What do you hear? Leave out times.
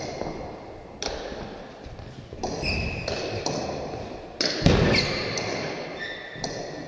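Table tennis rally: the plastic ball clicking back and forth off the bats and the table in quick succession, each hit ringing briefly in a large hall.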